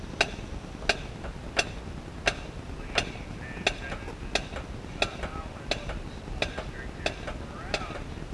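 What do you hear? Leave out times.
Metronome clicking at a steady tempo of about 85 beats a minute, keeping time for a marching band rehearsal.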